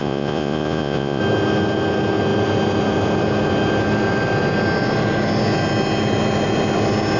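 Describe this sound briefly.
Hughes 500 helicopter's turbine engine and rotor heard from inside the cockpit, running steadily: a constant whine made of several fixed tones over a dense rushing noise.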